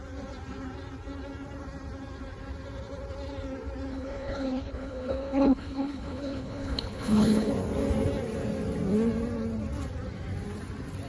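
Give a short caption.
Swarm of honeybees buzzing around a cluster on a brick wall: a steady hum.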